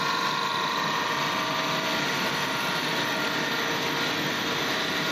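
Textured soy protein extrusion line running: steady machine noise with a continuous whine.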